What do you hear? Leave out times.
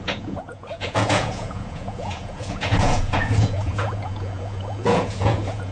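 Refrigerator doors being opened and shut and things handled inside: a string of short knocks, rustles and thumps.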